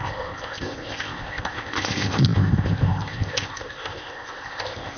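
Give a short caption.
Hands splashing and sloshing in shallow water while picking kupang shellfish, with scattered small clicks of shells knocking together.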